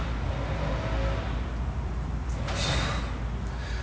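A man's short, forceful breath about three seconds in as he presses a pair of dumbbells up, over a steady low background hum.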